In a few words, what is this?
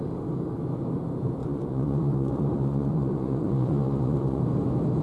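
car road noise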